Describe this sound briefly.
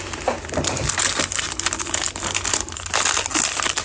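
Foil-lined plastic wrapper of a 2022 Topps Inception baseball card pack crinkling and tearing as it is pulled open by hand.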